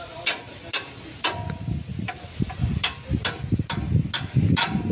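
Sharp metal-on-metal clicks and clinks, roughly two a second, a few ringing briefly, over a low uneven rumble of handling noise.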